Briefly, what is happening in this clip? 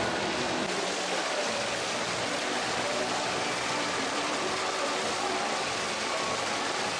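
A steady rushing hiss with faint chatter of voices underneath.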